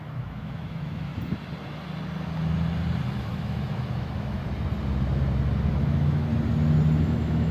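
Engine noise of a passing motor vehicle, a low drone that grows louder over several seconds, peaks near the end and begins to fade.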